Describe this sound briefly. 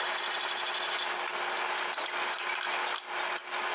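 A hand file rasps in strokes across a steel awl blank clamped in a wooden jig.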